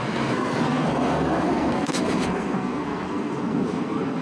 Via Enrico Fermi, 145
Bus route and sidewalk
7 March 2011, 10:09